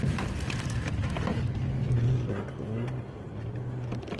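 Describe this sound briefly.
Sharp plastic clicks and knocks from fingers working the camshaft position sensor's electrical connector.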